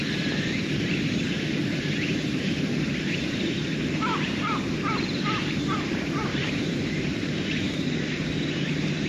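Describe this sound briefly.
Steady outdoor ambience.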